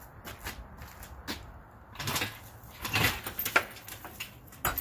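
Rear axle hanging from the engine hoist being swung and turned by hand, giving scattered metallic knocks and rattles, with a sharp knock near the end. The winch is not running.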